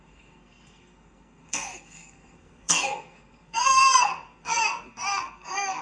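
Two short breathy bursts, then a toddler vocalizing a string of about five sung-out 'ah' syllables, each rising and falling in pitch, about two a second.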